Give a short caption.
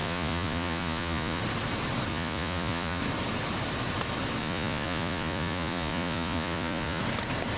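Fire engine's engine running steadily at a constant speed, a loud, even drone with a low hum.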